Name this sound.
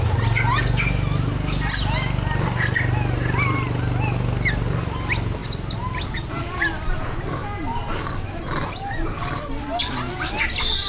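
animal calls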